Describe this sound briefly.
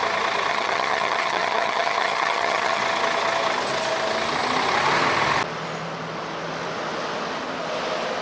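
Street traffic noise from passing road vehicles.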